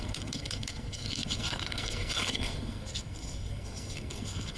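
Candy being unwrapped by hand: a quick run of about six sharp plastic clicks in the first second, then the crackling rustle of the Joker Choc Pop wrapper being torn and pulled open.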